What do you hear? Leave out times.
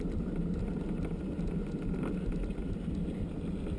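A gravity luge cart's wheels rolling down a concrete track.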